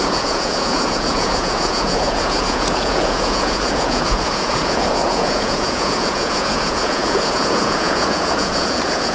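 Steady rushing of river water, with a constant high hiss over it.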